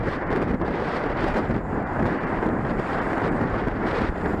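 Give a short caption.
Wind buffeting the microphone of a handlebar-mounted camera on a racing bicycle at speed: a loud, steady, low rush with no breaks.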